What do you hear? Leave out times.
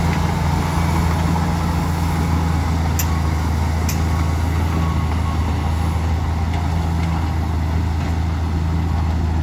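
LiuGong B160C crawler bulldozer's diesel engine running steadily while it works, a deep continuous hum.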